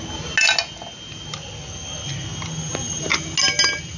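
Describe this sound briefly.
Metal clutch parts and hand tools clinking and knocking while a motorcycle clutch is taken apart by hand. There are scattered light clicks and a few sharp, ringing metal clanks.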